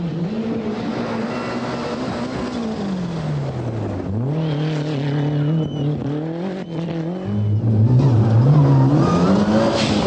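Rally car engines revving hard on a gravel stage, the pitch climbing and dropping again and again through gear changes. About two-thirds of the way through, a louder car takes over.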